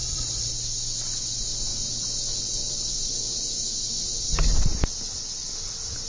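Steady high-pitched insect chorus of crickets and katydids in the woods. About four and a half seconds in, a couple of loud low thumps and sharp knocks stand out.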